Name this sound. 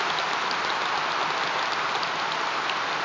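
applause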